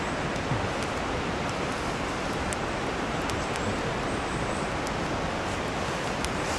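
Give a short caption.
Steady rush of a shallow mountain stream, with scattered faint crackles from a wood fire burning in a fire pit.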